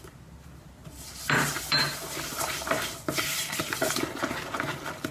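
Wooden spoon stirring thick waffle batter in a pot, scraping and knocking irregularly against its sides. A sharp knock with a short ringing clink comes about a second in, as the stirring starts.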